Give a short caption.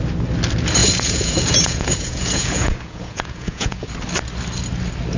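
Steel tire chains on a semi-truck's tires jangling and clinking as the rail hooks are undone by hand, in several bursts of rattling with single clicks between them, over a steady low hum.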